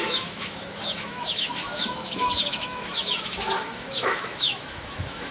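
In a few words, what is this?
birds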